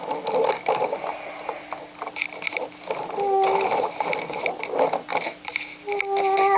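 Wooden toy train rolling along wooden track, its wheels clattering with irregular clicks over the track joints and crossing. A child's voice sings a few short notes about halfway through and again near the end.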